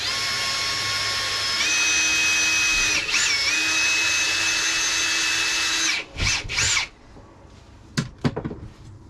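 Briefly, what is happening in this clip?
Cordless drill pre-drilling a pilot hole through a sheet-metal window screen cover.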